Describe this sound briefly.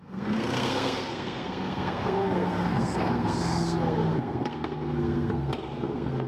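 A BMW X6's engine runs at low speed as the car rolls slowly along a street, a steady low drone.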